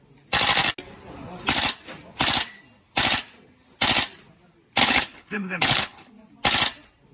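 GHK Mk18 gas blowback airsoft rifle running on CO2 with a heavy buffer, firing repeatedly: about ten sharp cracks of gas release and bolt cycling, spaced unevenly and a little under a second apart.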